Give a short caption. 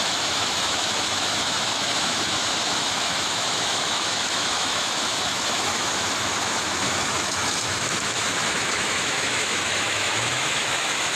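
Wet concrete pouring steadily down a long chute from a concrete mixer truck, a continuous gravelly rush, with the truck's engine running underneath.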